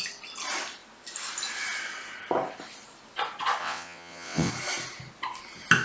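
Scotch whisky poured from a bottle into a Glencairn glass, a faint trickle and splash of liquid. It is followed by a few small, sharp knocks from the bottle and glass being handled, the loudest sounds here.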